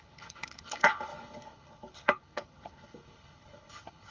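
Ground spice being moved from a stone grinding slab into a steel plate: scattered light taps and scrapes, with the steel plate ringing briefly about a second in and another sharp tap a little after two seconds.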